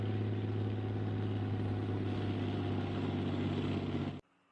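Main battle tank's engine running with a deep, steady drone as the tracked vehicle drives along. The sound cuts off abruptly near the end.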